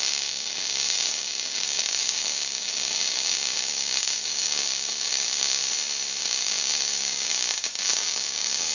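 MIG welding arc crackling steadily as a bead is laid on a horse-drawn wagon axle being welded back together. The crackle cuts off suddenly near the end when the arc stops.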